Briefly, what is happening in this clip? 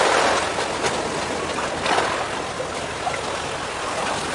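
Sea waves washing against the shore.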